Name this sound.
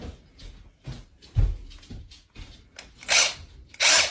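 drill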